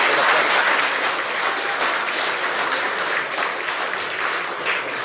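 Crowd applauding, the clapping gradually dying away.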